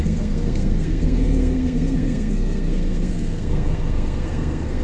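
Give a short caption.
London double-decker bus's diesel engine running under way, a steady low drone heard from inside the lower deck.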